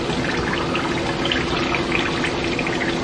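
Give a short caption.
Egg rolls deep-frying in hot vegetable oil: a steady bubbling, crackling sizzle over a faint steady hum.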